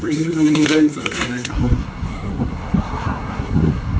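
Paper sticky notes rustling as a hand leafs through them, over a steady hum. About two seconds in, this gives way to uneven low rumbling of wind on the microphone outdoors.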